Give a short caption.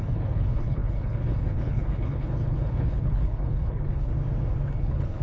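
Steady low drone inside the cab of a Kenworth semi-truck on the road: engine and road noise.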